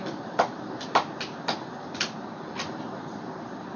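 A spoon clicking against a plate about five times, roughly half a second apart, while eating.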